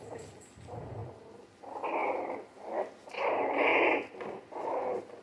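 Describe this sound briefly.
Three-week-old Jack Russell terrier mix puppies growling and whining as they wrestle in play.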